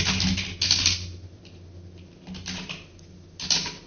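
Typing on a computer keyboard: a quick run of keystrokes in the first second or so, then a few separate keystrokes near the middle and end, faint.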